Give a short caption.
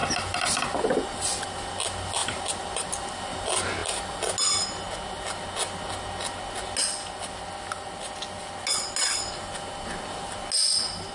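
Metal spoon scraping and clinking on a tray and a ceramic plate as sliced raw bitter melon is scooped onto the plate.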